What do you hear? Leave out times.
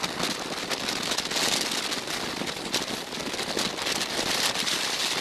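Ride noise from a moving bus.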